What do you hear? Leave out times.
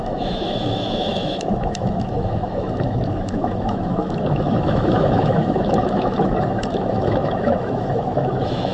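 Scuba diver breathing through a regulator underwater: a steady muffled gurgle of water and exhaled bubbles.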